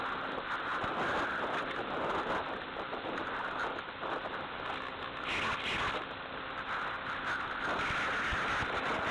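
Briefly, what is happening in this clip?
Steady hiss with a low electrical hum from an analog FPV video link's audio channel.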